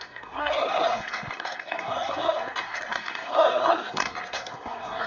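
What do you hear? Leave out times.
Crowd and players chattering and calling out at a baseball game.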